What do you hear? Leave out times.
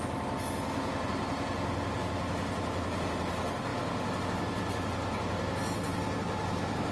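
A train running: a steady diesel engine drone with occasional clicks of wheels on the rails.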